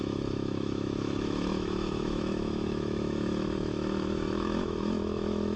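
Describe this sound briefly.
Off-road vehicle's engine running under way, its pitch rising and falling with the throttle.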